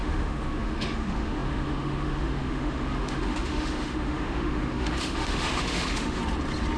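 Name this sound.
vehicle engine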